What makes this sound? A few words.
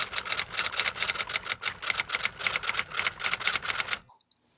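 clicking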